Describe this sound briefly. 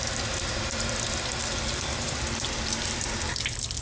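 Water from a garden hose running through a 2011 Nissan Quest's sunroof drain and splashing out under the car, a steady rush with many small drips and splashes: the drain tube now passes water freely.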